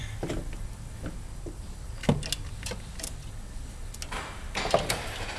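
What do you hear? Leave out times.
Scattered clicks, knocks and a brief scrape as a Buick Powermaster brake booster unit is pulled and twisted off the firewall by hand, over a steady low hum.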